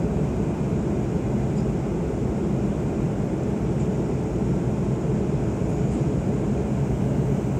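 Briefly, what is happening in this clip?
Steady cabin noise of an airliner in flight: engine and airflow noise heard from inside the passenger cabin, a low, even rumble that does not change.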